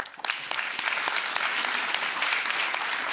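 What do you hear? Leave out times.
Audience applauding.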